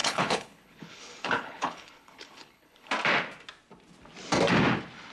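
A refrigerator door is pulled open with a clunk a little over two and a half seconds in, then shut with a heavier thud about four and a half seconds in, the loudest sound. A few lighter knocks come before.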